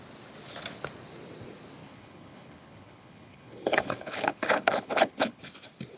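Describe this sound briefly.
Handheld power tool whirring in short loud bursts, its high whine wavering in pitch.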